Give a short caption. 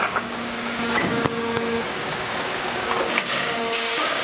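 Steady foundry machinery noise, a hiss with a faint hum, broken by a couple of short knocks.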